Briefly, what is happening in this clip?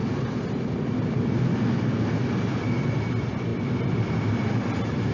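Freight train of flat wagons loaded with steel bars rolling past at close range: a loud, steady rumble of steel wheels on rail, with high-pitched wheel squeal that comes and goes.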